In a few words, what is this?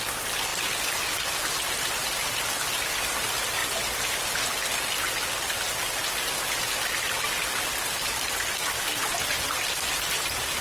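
rain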